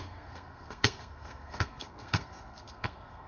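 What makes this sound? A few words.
basketball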